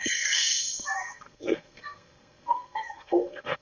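A faint breathy exhale, like a sigh, lasting about a second, followed by a few quiet, short voice-like sounds.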